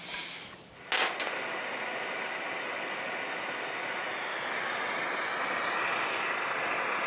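Handheld gas torch lit with a sharp pop about half a second in, then its flame hissing steadily as it heats a corroded exhaust stud in an aluminium cylinder head to free it.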